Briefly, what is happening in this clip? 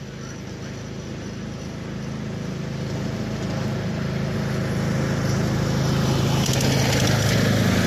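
A ride-on miniature railway train approaching along the track, its low rumble growing steadily louder, with a run of quick clicks as it comes close.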